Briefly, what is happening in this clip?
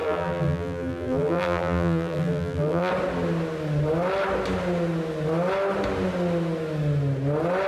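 Mercedes-AMG CLA45's turbocharged four-cylinder engine idling quietly through an Armytrix valved cat-back exhaust.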